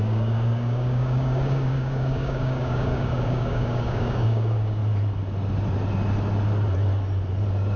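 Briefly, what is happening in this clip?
Kawasaki Z1000SX (Ninja 1000) inline-four engine running at a steady cruise, heard from on the bike.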